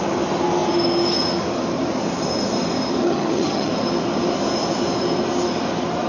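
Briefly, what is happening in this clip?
Odakyu Line electric commuter train passing over a level crossing.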